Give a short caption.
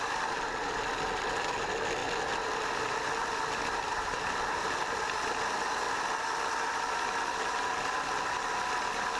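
Traxxas Velineon brushless motor and drivetrain of an RC drift car running under throttle, a steady whine whose pitch drifts a little, over the noise of its gears and tyres on rough asphalt, heard from a camera mounted on the car.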